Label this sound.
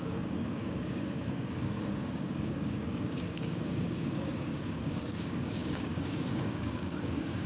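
insects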